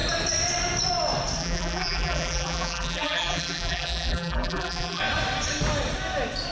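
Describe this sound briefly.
Futsal play on a wooden indoor court: the ball being kicked and bouncing off the floor, shoes squeaking, and players calling out, all echoing in a large hall.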